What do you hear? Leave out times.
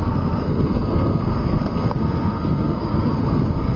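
Wind rushing over the microphone of a handlebar-mounted camera on a moving road bike, with tyre and road noise.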